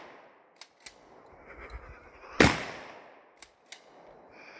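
A single shotgun shot about two and a half seconds in, its report echoing and dying away over about a second. At the start, the echo of a shot fired just before is still fading, and a few faint clicks fall in between.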